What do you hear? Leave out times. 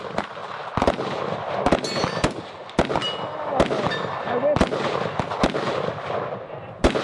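Rifle fire from several guns on a firing line.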